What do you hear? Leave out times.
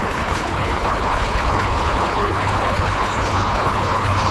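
Tram running on its line: a steady low hum under an even band of rolling noise, with a few faint short high squeaks or chirps now and then.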